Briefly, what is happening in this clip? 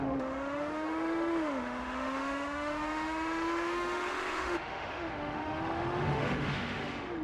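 2024 Range Rover Sport SV's 4.4-litre V8 through a QuickSilver stainless-steel sports exhaust, driven hard. A deep rumble with several sharp pops gives way to hard acceleration, the engine note climbing and dropping back at each gear change, several times over.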